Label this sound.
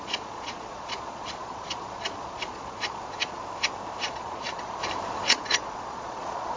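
ratchet wrench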